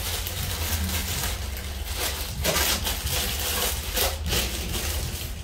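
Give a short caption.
Thin clear plastic bag crinkling and rustling in the hands as it is filled with blueberries and twisted shut. There are light scattered crackles.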